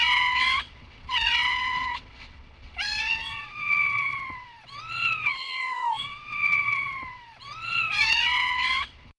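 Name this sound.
cat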